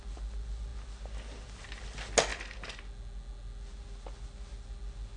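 A person moving about a small room and handling something at a desk: faint footsteps and light knocks over a steady low hum, with one sharp click about two seconds in.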